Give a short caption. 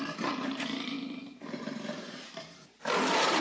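Leopard calling.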